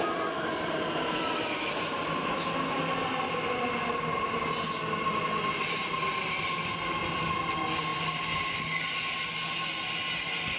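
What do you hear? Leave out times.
BART rapid-transit train pulling into the station on a curve, wheels squealing with a steady high tone over the rumble of the cars.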